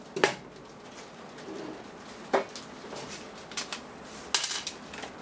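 Heavy metal coil assemblies being set down and shifted on a steel workbench: a few separate sharp clunks and clinks of metal on metal.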